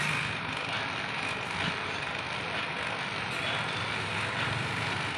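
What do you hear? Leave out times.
Handheld corded electric vibrating massager running with a steady buzzing hum, its low tone wavering as it is pressed against the face and scalp.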